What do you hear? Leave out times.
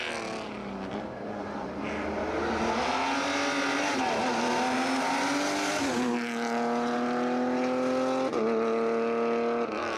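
Rally car engine at full racing pace, revs climbing and falling through rapid gear changes.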